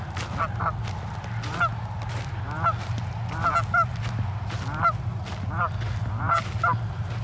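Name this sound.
goose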